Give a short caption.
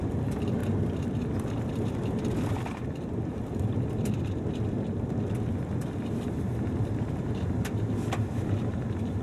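Car driving on a dirt road, heard from inside the cabin: a steady rumble of engine and tyres, with scattered light clicks.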